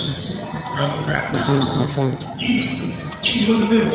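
Basketball shoes squeaking on a hardwood gym floor: many short, high squeaks, some gliding in pitch, overlapping one another, with voices echoing in the gym behind them.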